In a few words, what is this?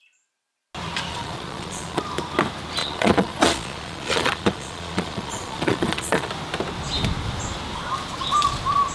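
floor mat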